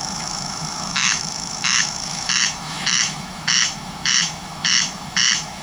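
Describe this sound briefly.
A common grasshopper warbler reels.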